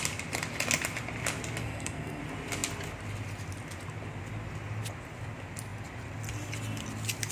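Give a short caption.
Plastic candy wrappers crinkling and rustling as gummy candies are unwrapped by hand, in scattered irregular clicks and crackles over a steady low hum.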